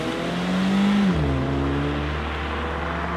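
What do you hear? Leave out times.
2013 Scion FR-S's 2-litre flat-four boxer engine accelerating away.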